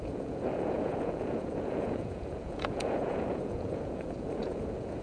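Bicycle tyres rolling over a dirt road covered in dry leaves, with the bike rattling, heard from a helmet-mounted camera; a sharp click about two and a half seconds in.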